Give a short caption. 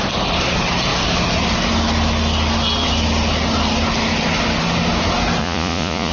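Heavy monsoon rain falling hard, a steady even hiss of rain on paving and rooftops.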